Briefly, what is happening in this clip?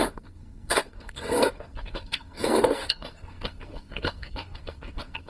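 Close-miked eating of thick noodles with chopsticks.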